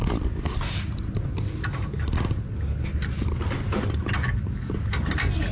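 Irregular clicks, taps and rustling from close handling: the camera being moved about and gloved hands working at a headlight bulb's plastic cable connector inside a car's wheel arch, over a low steady rumble.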